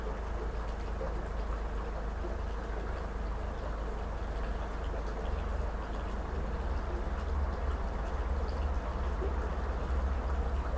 Ein Tag an meinem Fenster - 2020-03-25
Baden-Württemberg, Deutschland